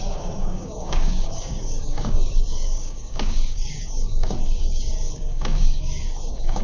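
The hobby servo motors of a small four-legged walking robot whirring steadily as it walks. A sharp tap comes about once a second as its metal feet land on the table.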